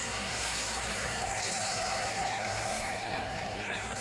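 Steady background noise with a faint, even hum and no distinct events.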